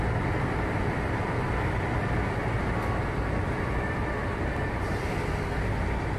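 Steady low hum and rumble inside a Yokohama Seaside Line 2000 series automated guideway car standing at a station with its doors open. A faint hiss joins about five seconds in.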